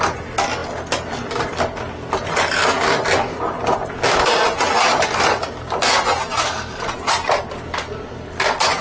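Gloved hands sorting coiled steel cables and a corrugated plastic hose in a metal equipment case: irregular clicks, clinks and rustling, busiest in the middle and again near the end.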